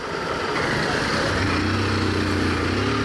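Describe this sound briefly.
Single-cylinder engine of a Honda CG 150 Titan motorcycle pulling away from a stop, heard from the rider's helmet.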